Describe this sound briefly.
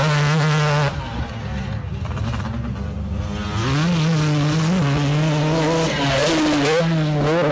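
Dirt bike engine revving hard and backing off again and again, its pitch rising and falling as the bike jumps and rides through the ruts of a motocross track.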